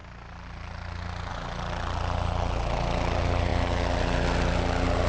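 Helicopter engine and rotor sound, a steady low drone, fading in from quiet and growing steadily louder.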